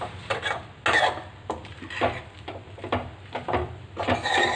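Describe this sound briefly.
A metal spoon scraping and clinking against a metal kadai as cut parathas in a sauce are stirred and tossed: irregular scrapes and knocks.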